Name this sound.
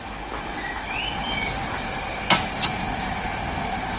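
outdoor ambience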